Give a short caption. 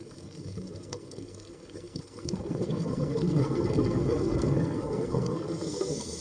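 Scuba diver breathing through a regulator underwater.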